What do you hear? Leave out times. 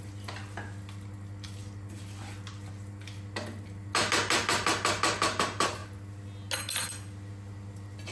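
A wooden spatula scraping and stirring chicken in a nonstick pot.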